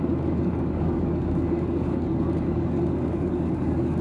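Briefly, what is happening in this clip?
Steady, low cabin drone of a Boeing 737-800 climbing, heard inside the cabin from a window seat beside the wing: its CFM56-7B jet engines at climb power and the rushing airflow outside the fuselage.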